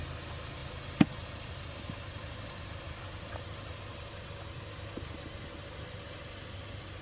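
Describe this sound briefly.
Wooden flashboards knocking sharply against the slots of a metal water-control flume as they are set in to hold water back in a cranberry bed, about eight separate knocks. Underneath, the steady rush of water spilling over the boards.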